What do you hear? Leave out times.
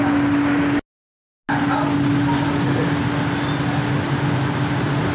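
Cabin noise of a Jaipur Metro train running on its elevated track.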